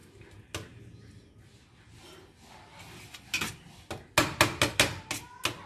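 Kitchen knife chopping soft roasted eggplant flesh on a stainless-steel plate, the blade knocking on the steel: one sharp tap about half a second in, then a quick run of about eight sharp taps in the second half. The eggplant is being cut up into bharta.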